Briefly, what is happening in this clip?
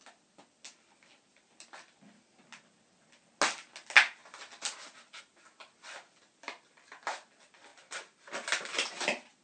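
A plastic blister pack with a cardboard backing being cut open with a pocketknife and torn apart.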